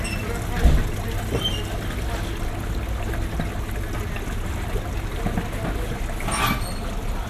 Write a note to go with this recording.
09.09.2008 9:15, vor marktöffnung, wagen (trockenfrüchte und nüsse) wird von arbeitern in position geschoben. wasser läuft in kanal. before market opening, workers move stand in right position (fruits & nuts). water flows in gully.